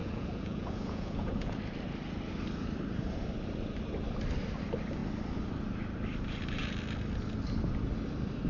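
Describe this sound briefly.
Wind rumbling on the microphone over water lapping around a small boat.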